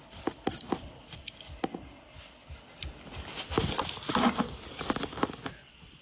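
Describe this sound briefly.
A white-tailed buck, just hit by an arrow, running off through the leaf litter and brush.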